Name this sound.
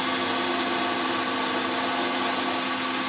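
lathe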